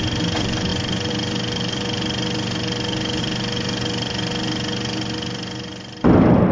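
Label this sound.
film projector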